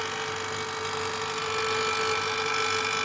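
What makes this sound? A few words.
undercutting machine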